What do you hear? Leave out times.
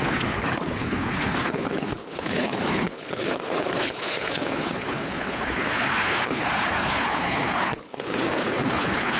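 Fireworks going off in numbers: a dense, continuous din of many bursts.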